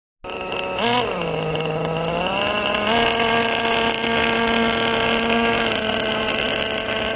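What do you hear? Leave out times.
Small engine of a radio-controlled model barge running on the water.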